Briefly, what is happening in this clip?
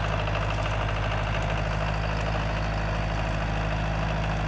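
Ferguson tractor engine running steadily while working a rear-mounted winch.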